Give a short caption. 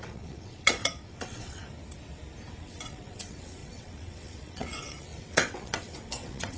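Metal spoon clinking and scraping against ceramic plates and bowls during a meal.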